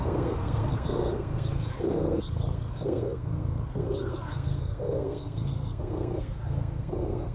Pirovac, Ulica Augusta Cesarca, Kroatien - Purring cat
The neighbours tomcat purring, scratching on a wooden door, some birds, a car passing by, neighbours cleaning their terrasse